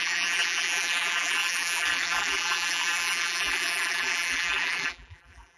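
Steam locomotive venting steam low down at its front end: a loud, steady hiss that cuts off suddenly about four and a half seconds in.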